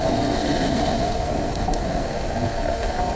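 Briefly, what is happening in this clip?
Scuba diver breathing through a regulator underwater.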